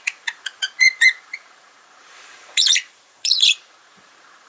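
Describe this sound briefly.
Fischer's lovebird calling softly in its sleep. It gives a few scattered short chirps.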